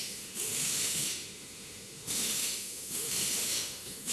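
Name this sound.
impact wrench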